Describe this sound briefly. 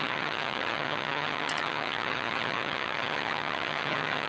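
Steady rain pouring onto grass and banana leaves, an even, unbroken hiss.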